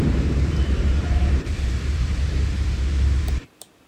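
Recorded windy-forest ambience playing back from an editing timeline: steady, deep wind noise that stops abruptly near the end when playback is halted.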